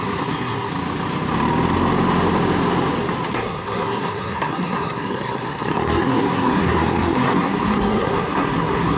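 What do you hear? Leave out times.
JCB backhoe loader's diesel engine working under load as it scoops and carries earth in its front bucket.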